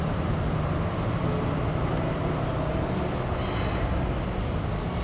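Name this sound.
freight train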